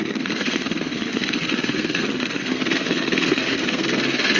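Aircraft engine running steadily with a fast, even pulsing, heard from aboard.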